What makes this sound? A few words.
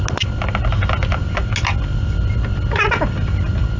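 TV handling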